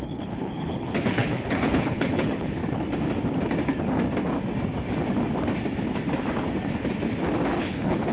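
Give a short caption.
Diesel-hauled passenger train with a PHA-20 locomotive passing close by.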